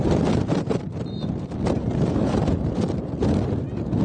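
Outdoor pitch-side noise: a rumbling haze with many irregular soft knocks, and one brief high chirp about a second in.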